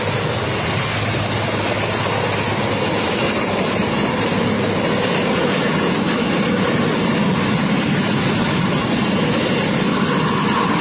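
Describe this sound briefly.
Twin-turbine Airbus Helicopters SA330 Puma flying low, its engines and rotor running with a steady, loud noise.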